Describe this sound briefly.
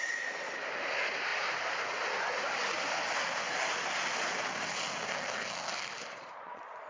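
Turkish F-16C Fighting Falcon display jet making several passes, its jet noise swelling and fading in repeated long surges.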